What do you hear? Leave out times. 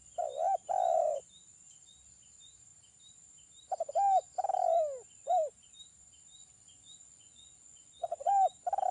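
Spotted dove (tekukur) cooing.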